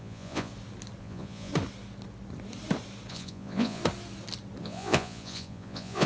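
Button whirligig on a looped string, spun back and forth by pulling and relaxing the string: it hums in pulses about once a second, each hum rising and falling in pitch as the button speeds up and reverses.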